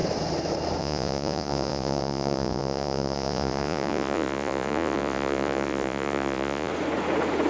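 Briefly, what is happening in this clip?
Navy H-60 Seahawk helicopter hovering low overhead, its rotor and engines running steadily.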